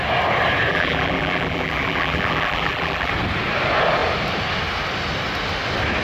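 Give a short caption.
Boeing 757-200 jet engines at takeoff thrust during the takeoff roll, a loud, steady roar.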